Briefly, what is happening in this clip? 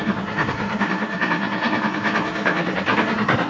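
Midland Railway 4F 0-6-0 steam locomotive No. 43924 working a passenger train.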